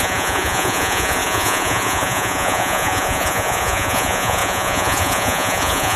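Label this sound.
splashing water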